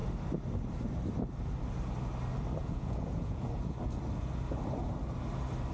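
Inside a moving truck's cab: steady low engine and road rumble while driving along a paved road.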